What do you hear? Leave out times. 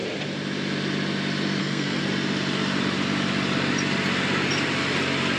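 Tractor engine running steadily while it pulls a grain drill.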